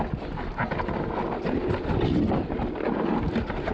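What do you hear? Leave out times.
Electric mountain bike riding fast over a rough trail: tyres crunching and the bike rattling with many short knocks, with wind buffeting the microphone.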